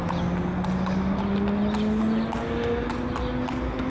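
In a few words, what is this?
horse hooves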